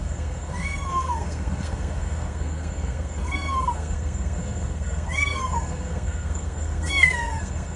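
A kitten meowing four times, short high calls that each rise and then fall in pitch, spaced a second or two apart.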